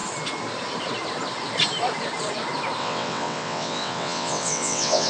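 Steady outdoor background noise with a bird chirping now and then, and a quick run of high chirping notes near the end.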